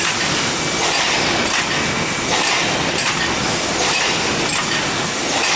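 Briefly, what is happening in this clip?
Automatic tinplate sheet slitter running.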